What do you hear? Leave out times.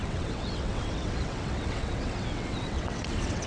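Countryside ambience.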